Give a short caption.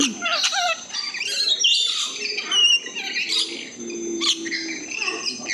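A flock of small parrots chattering with many short, shrill chirps and squawks, close by. A thin, steady high-pitched whine runs behind them.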